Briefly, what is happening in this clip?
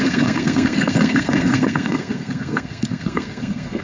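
Stone pestle crushing and grinding wet chilies, herbs and spices in a stone mortar: a continuous wet, gritty mashing with many small knocks of stone on stone.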